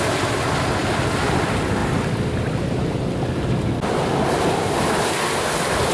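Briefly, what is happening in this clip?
Heavy surf: large waves crashing against a seawall and seawater rushing and pouring over it, a loud continuous roar of breaking water. The sound changes abruptly several times as it moves between different stretches of crashing and pouring water.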